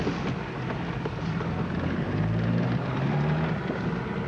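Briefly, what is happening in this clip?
Nissan Patrol's engine heard from inside the cab while driving off-road through snow. Engine speed rises and falls repeatedly.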